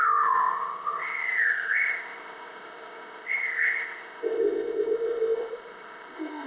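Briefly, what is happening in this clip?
African grey parrot whistling: a string of short two-note whistles.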